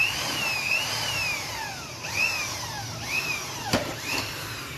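Corded electric drill run in short bursts on a window frame, its motor whine rising and falling about five times as the trigger is squeezed and eased. A sharp click about four seconds in.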